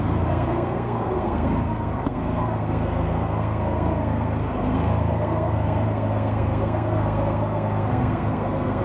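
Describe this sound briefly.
Coot ATV engine running steadily as the machine crawls along at low speed, a constant drone with no breaks or changes in level.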